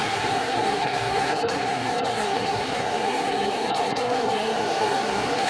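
An engine running at a steady speed with a constant, unchanging whine.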